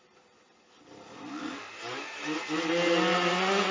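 Mazda RX-8's two-rotor Wankel rotary engine, heard from inside the cabin, comes in about a second in and accelerates hard: its pitch climbs in two short surges, then in a long steady rise.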